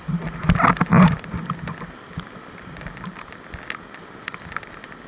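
Kayak in a whitewater rapid: a flurry of knocks and splashes against the boat and camera, loudest about a second in, then a faint muffled rush of water with scattered ticks.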